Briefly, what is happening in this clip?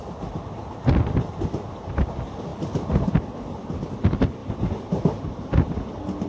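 Train running, heard from on board: a steady rumble of wheels on track with irregular sharp clicks over the rail joints.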